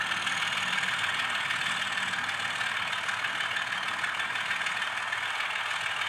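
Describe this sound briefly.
Sampled Class 33 diesel engine sound, a Sulzer eight-cylinder, played by a DCC sound decoder through the model locomotive's small speaker, running steadily with little bass.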